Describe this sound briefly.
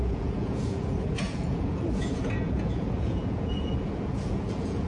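Steady rumbling weight-room background noise.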